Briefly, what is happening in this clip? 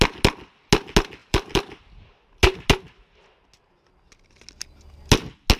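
A shot timer gives one high beep.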